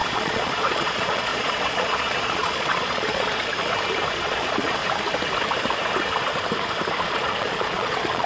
埔里鎮成功里, Taiwan - Cicada and stream sounds
Cicada and stream sounds
Zoom H2n MS+XY